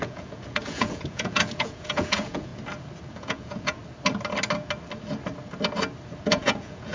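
Irregular light clicks and ticks of a bolt and hand tool being worked into a tractor cab's plastic cowl, with a sharper knock at the very start.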